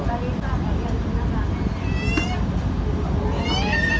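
Steady low rumble of a moving barge, its engine and wind on the microphone, with two brief high-pitched cries about two seconds in and near the end, the second rising then falling.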